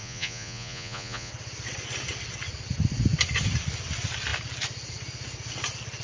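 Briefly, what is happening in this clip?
Outdoor ambience with a steady low rumble.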